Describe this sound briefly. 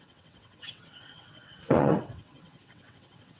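Handling noises close to the microphone.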